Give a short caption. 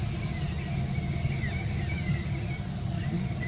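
Outdoor ambience: a steady low rumble like distant traffic or an engine under a continuous high insect drone.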